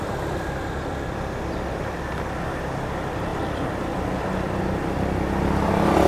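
Road traffic rumbling steadily. About five and a half seconds in, a vehicle engine comes close and grows louder.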